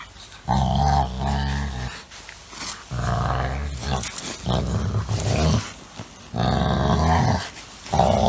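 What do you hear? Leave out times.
Golden retriever growling in play-fighting with a small dog.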